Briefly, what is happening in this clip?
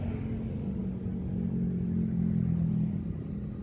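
Motorcycles and cars passing on a road beside a slowly rolling freight train of tank wagons.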